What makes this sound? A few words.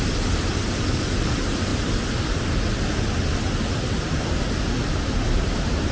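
waterfall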